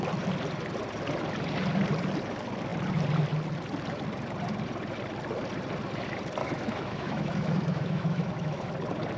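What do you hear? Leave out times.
Small boat under way: steady rush and splash of water along the hull.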